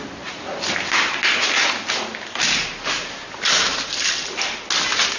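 Footsteps through a floor littered with paper, cardboard and medicine boxes: a series of irregular rustles and crunches.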